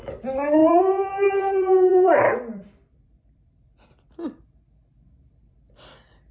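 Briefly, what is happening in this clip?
A husky howling.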